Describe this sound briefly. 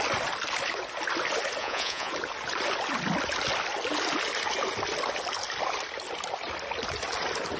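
Feet in sneakers wading and kicking through a shallow river, splashing and sloshing the water in many irregular splashes.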